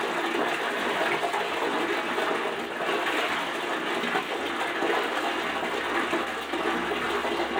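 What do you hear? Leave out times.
Water running steadily from a bathtub faucet into the tub.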